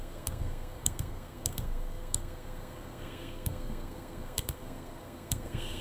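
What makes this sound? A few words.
computer mouse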